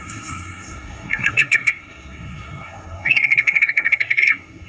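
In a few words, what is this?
bulbul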